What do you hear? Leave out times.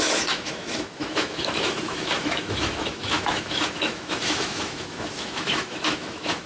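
Eating sounds at a table: cutlery clicking and scraping against dishes and bowls in short, irregular clicks.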